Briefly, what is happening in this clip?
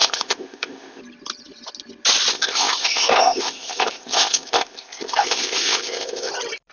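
Household items being handled and moved about: irregular rustling, crinkling and light knocks of plastic bottles and packaging.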